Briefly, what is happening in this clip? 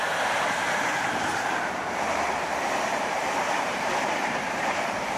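Passenger train passing close beneath at speed.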